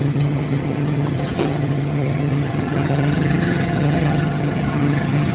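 Motor vehicle engine running with a steady low hum in the street traffic, growing a little louder past the middle. A single sharp click comes about one and a half seconds in.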